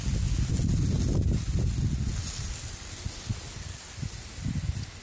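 Water hissing from a garden hose's pistol-grip spray nozzle and spattering onto an asphalt driveway. An uneven low rumble on the microphone is loudest in the first two seconds or so, then fades.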